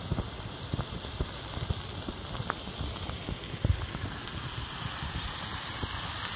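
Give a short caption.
Hamburger steak and onions frying in a mess-tin pan with a splash of water.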